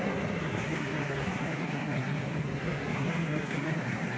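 Racing jet skis' engines droning steadily out on the water, with wind buffeting the microphone.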